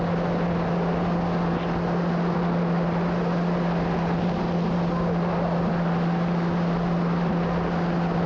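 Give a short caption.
Kawasaki SX-R 1500 stand-up jet ski's four-cylinder engine running at a steady, unchanging high pitch while the ski cruises at speed. A constant rush of water spray runs underneath.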